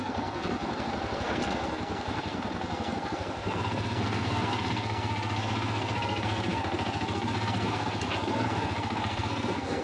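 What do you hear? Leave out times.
Royal Enfield Himalayan motorcycle's single-cylinder engine running at low revs as the bike is eased down a rocky dirt track.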